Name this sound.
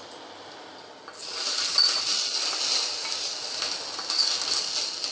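sizzling oil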